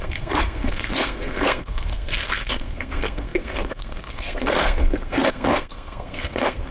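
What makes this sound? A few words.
cucumber eating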